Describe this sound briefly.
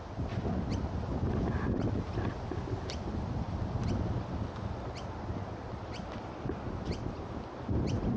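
Outdoor ambience.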